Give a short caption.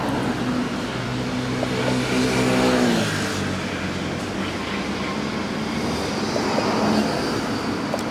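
Road traffic passing.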